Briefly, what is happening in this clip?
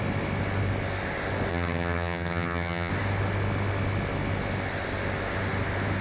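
Walkera V450D03 electric RC helicopter heard through its onboard camera: the motor and main rotor running steadily in flight, a loud constant drone with a low hum and a steady high whine.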